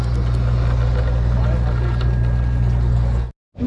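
Sportfishing boat's engine running steadily, a low, even drone. It cuts out abruptly for a moment about three and a half seconds in.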